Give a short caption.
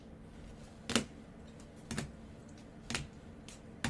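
Rigid plastic toploader card holders clicking against each other as they are flipped through one after another.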